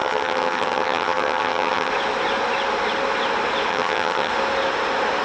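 Electric locomotive hauling an inspection car slowly past: a steady electric hum, with short falling chirps above it at about three a second.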